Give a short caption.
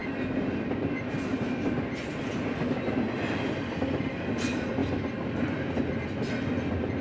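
BNSF freight train rolling steadily past, a continuous loud rumble with the wheels clicking sharply over the rails throughout.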